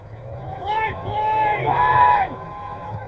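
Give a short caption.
Soccer players shouting to each other across an open pitch during play.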